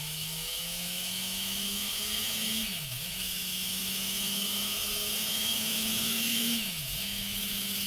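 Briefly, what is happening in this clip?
2017 Suzuki GSX-R1000's inline-four engine pulling hard on a dynamometer, revs climbing steadily and dropping back at each gear shift, over a steady hiss. It runs first through the stock silencer.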